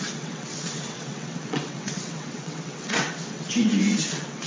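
Trading cards being gathered up off a playmat and a plastic deck box handled, with three short sharp clicks and knocks, the last two the loudest.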